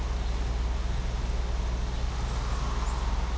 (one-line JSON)
{"title": "Suffex Green Ln NW, Atlanta, GA, USA - Recording at a Neighborhood Picnic Table", "date": "2019-12-24 15:10:00", "description": "This recording features sounds from my street as heard from a neighborhood picnic table. The table itself is located in a woodsy area central to multiple sets of apartments. I've recorded here before, but I never quite realized how many different sounds occur in my own neighborhood. This recording was done with my new Tascam Dr-100mkiii and a dead cat wind muff.", "latitude": "33.85", "longitude": "-84.48", "altitude": "293", "timezone": "America/New_York"}